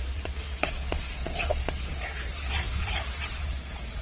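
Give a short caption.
A spoon stirring a sizzling oil and turmeric mixture in a metal pot, with clicks and scrapes of the spoon against the pot over a low steady rumble.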